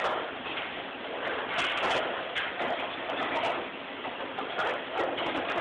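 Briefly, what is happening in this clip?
Dishes, cutlery and plastic bus tubs clattering as they are handled and sorted in a restaurant dish room, with frequent knocks and clinks over a steady background din.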